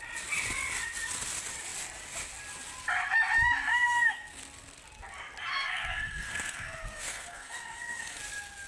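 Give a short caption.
Backyard chickens clucking and roosters crowing over and over.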